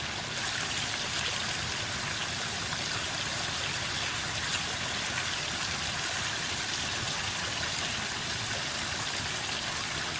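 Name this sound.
waterfall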